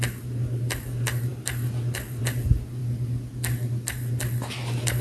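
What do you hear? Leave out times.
Typing on a smartphone's on-screen keyboard: light ticks in short irregular runs over a steady low hum.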